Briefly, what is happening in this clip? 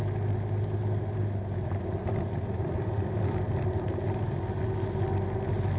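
Steady low drone of a bike being ridden along a road.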